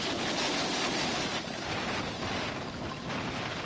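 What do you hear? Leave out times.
Loud, steady wind buffeting a head- or chest-mounted camera's microphone while a snowboard slides and carves over packed snow at speed.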